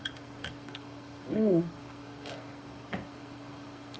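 Close-up eating mouth sounds: a few sharp clicks and smacks, and a short falling 'mm' from the voice about one and a half seconds in, as she reacts to the heat of the very spicy chicken.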